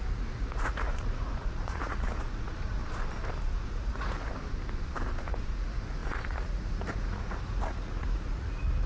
Taizoin, zen garden, Kyoto - seven stones and white sand, eight stones and black sand
graveled ocean
mute in his reality fragments
- analogue melancholy -
Kyoto Prefecture, Japan, November 2014